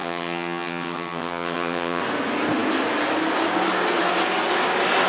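A pack of Sportsman stock cars racing on a short asphalt oval: the engines blend into a steady drone that grows a little louder as the field comes around.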